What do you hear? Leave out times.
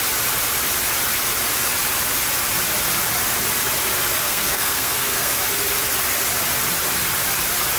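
Small rock waterfall spilling steadily into a koi pond: a constant, even rush of falling and splashing water.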